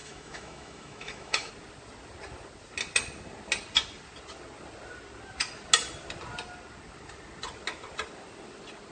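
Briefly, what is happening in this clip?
Small open-end wrench clicking against hex nuts and a sheet-metal plate as the nuts are tightened.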